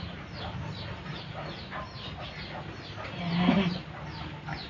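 Chicks peeping in a steady run of short falling chirps, about three or four a second, with one short louder sound about three and a half seconds in.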